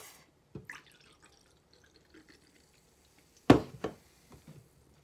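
A drink poured from an aluminium can into a small glass, with small clicks and a faint hiss of liquid. A single sharp knock about three and a half seconds in, the loudest sound, as something is set down on the table.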